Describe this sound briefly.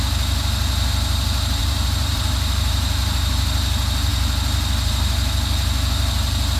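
Washing machine running with a steady low hum and a constant high-pitched whine, unchanging throughout.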